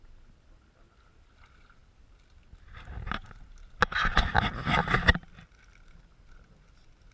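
Seawater splashing and pouring out through the mesh of a homemade wire qarqoor fish trap as it is hauled up out of the water. It builds about two and a half seconds in and is loudest for about a second and a half, then stops.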